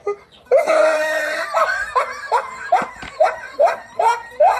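A child laughing: a drawn-out voiced sound about a second in, then a run of short rising laughs, about two to three a second.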